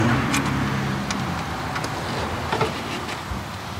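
A few faint, short clicks and light knocks of parts being handled in the engine bay, over a low steady hum.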